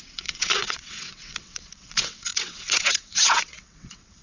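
Dry bamboo leaf litter and stalks crackling and snapping: a run of separate sharp cracks and crunches, the longest about three and a half seconds in.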